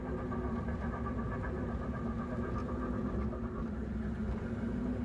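Small amusement-park ride train running steadily along its narrow track, its drive making a noisy, even drone with a few faint clicks.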